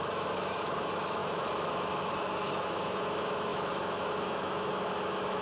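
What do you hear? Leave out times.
Vermeer SC502 stump grinder running steadily at high speed, its engine and spinning cutter wheel making a loud, unbroken drone.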